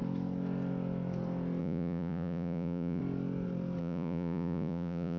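An engine running at a steady speed, its note holding constant without revving.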